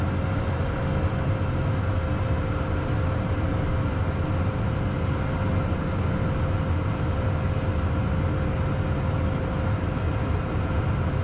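Steady cockpit noise of a Beechcraft Premier 1A jet on final approach: airflow over the airframe and its twin turbofan engines, with a thin steady tone held above the noise.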